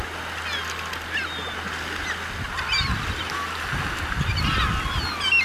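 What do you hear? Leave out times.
A large flock of gulls calling nonstop, many short cries overlapping into a constant clamour over a steady low hum.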